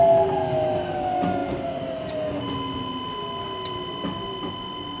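Kanazawa Seaside Line 2000 series train's Toyo IGBT-VVVF inverter whining in several tones that slowly fall in pitch as the train slows. About halfway in this changes to a steady high whine. A few light knocks from the guideway come through under the whine, and the sound slowly gets quieter.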